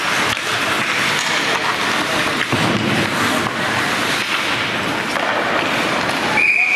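Crowd and game noise in a gymnasium during a basketball game, with a short high whistle blast about six and a half seconds in.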